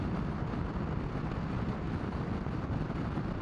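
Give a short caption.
Moto Guzzi V100 Mandello with its 1042 cc liquid-cooled 90° V-twin, ridden at a steady road speed. Wind and road noise make a loud, even rush, with the engine running beneath it and no gear changes.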